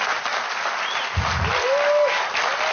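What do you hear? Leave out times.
A large audience applauding steadily.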